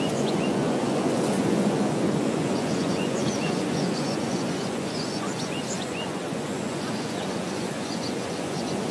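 Steady low rushing beach ambience, with short faint bird chirps scattered through it.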